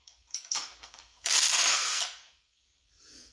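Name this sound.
power drill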